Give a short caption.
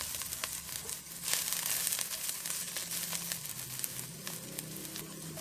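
Chopped garlic, scallion whites and dried red chilies sizzling in hot oil in a nonstick wok, starting suddenly as they drop in, stirred with a silicone spatula.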